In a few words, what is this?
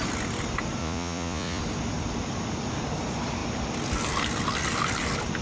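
fishing reel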